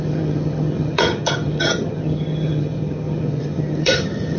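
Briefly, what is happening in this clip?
Stainless-steel bowl and utensils clinking against a glass serving plate while rice and dal are plated.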